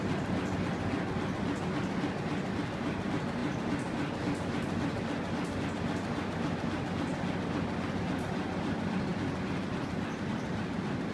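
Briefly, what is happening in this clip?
Web offset press and its web stacker running at production speed: a steady, dense mechanical clatter with many small ticks, as signatures are fed and pressed into bundles.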